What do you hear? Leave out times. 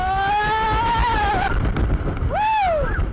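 Riders on a roller coaster screaming over the rumble of the train.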